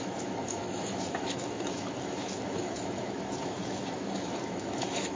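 Eating by hand: fingers mixing rice and curry on a plate, with soft squishes and scattered small clicks over a steady low background noise.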